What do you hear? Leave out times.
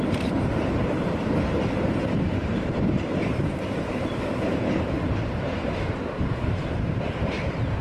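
Alstom X'Trapolis Modular electric multiple-unit train rolling across a steel truss railway bridge.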